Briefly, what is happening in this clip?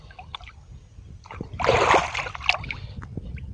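A hand sloshing and splashing in shallow river water, making small scattered splashes.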